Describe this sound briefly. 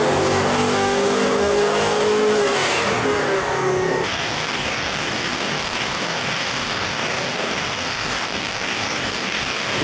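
Twin-turbocharged 427 small-block Chevy V8 on an engine dyno making a full-throttle pull.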